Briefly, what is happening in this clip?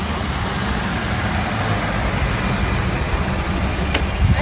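A car driving slowly up the street and pulling alongside, a low steady rumble mixed with wind on the microphone.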